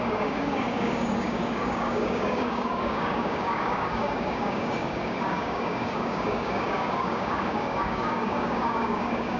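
Steady hum of 700 series Shinkansen trainsets standing at the platform, under the even background noise of the station with distant voices.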